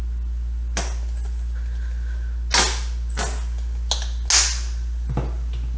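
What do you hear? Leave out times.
About seven light clicks and taps from handling acrylic paint supplies while white paint is dabbed onto a painted wood board.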